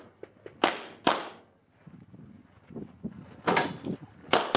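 Glock 17 9mm pistol shots in a practical-shooting stage: a quick pair about a second in, then a pause, then three more shots near the end, each a sharp crack with a short echo.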